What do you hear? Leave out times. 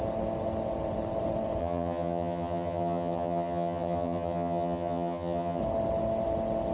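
Turbocharged gyroplane engine and pusher propeller running at climb power, a steady drone of several held tones.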